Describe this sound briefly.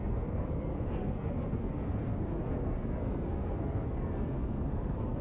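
Steady rush of wind over the microphone mixed with the rolling noise of skateboard wheels on asphalt during a fast downhill run.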